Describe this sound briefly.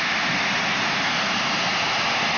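AV-8B Harrier's Rolls-Royce Pegasus turbofan at takeoff power.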